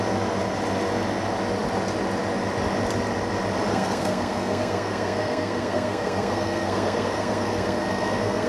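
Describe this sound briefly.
Steady motor drone of running workshop equipment: a low hum and a faint high whine over an even rush of air.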